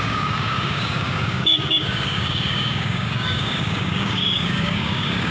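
Busy street noise around a crowd: a steady din of traffic and people, with car horns tooting. There are two brief knocks about one and a half seconds in.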